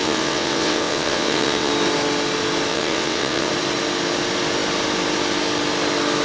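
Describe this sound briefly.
Semi truck's in-cab engine and road noise picked up by a dash cam and played sped up, so it runs as a steady hiss with a held droning tone.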